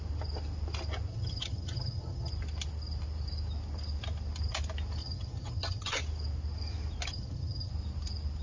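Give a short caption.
Scattered metallic clicks and clinks from a wrench and a steel brake caliper bracket as a seized caliper slide pin is worked loose and out of the bracket.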